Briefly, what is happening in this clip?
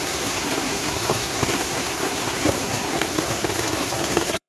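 Heavy typhoon rain falling steadily on gravel ground and potted plants, as a dense, even hiss.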